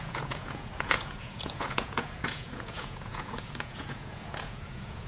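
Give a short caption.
Small craft embellishments (beads, ladybug and letter shapes) clicking and rattling faintly as fingers sort through them in a small dish and set them down on the tabletop: a scattering of light, irregular clicks.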